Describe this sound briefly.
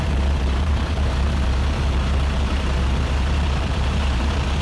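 Eurocopter AS350 helicopter's single turboshaft engine and rotor.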